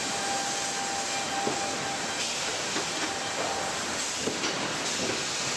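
Sawmill machinery running with a steady loud noise. A held whine stops a little over one and a half seconds in, and a few short knocks come from timber moving on the steel roller conveyor.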